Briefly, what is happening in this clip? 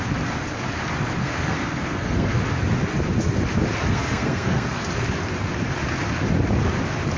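Strong cyclone wind and heavy rain, the wind buffeting the phone's microphone; a loud, steady noise with no let-up.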